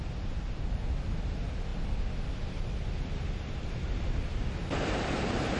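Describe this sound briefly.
Water rushing through the Portage Diversion spillway, a loud, steady noise with wind rumbling on the microphone. It starts mostly as low rumble.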